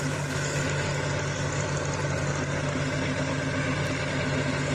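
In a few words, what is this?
tractor engine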